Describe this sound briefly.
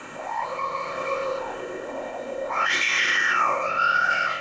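Domestic cats yowling in a standoff: long, drawn-out caterwauls that waver up and down in pitch.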